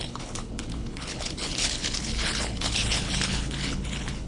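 Small plastic bags of diamond painting drills crinkling softly and irregularly as a handful of them is handled and laid down on a table.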